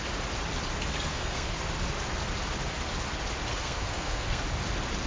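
Steady rain falling on garden foliage and wet paving: an even, constant hiss of many drops.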